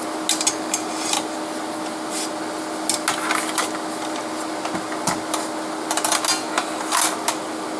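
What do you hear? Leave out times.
Scattered light clicks and taps at irregular intervals.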